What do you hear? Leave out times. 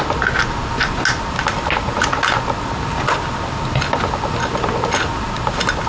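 Small screwdriver unscrewing the back screws of a plastic walkie-talkie case.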